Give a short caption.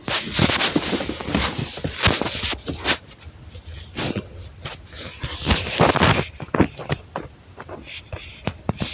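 Rustling and scraping of clothing fabric against a phone, with scattered sharp knocks: handling noise as the phone is moved about against the body. It comes in irregular bursts, with short quiet gaps between them.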